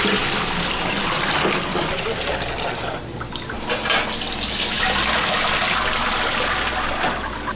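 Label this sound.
pouring liquid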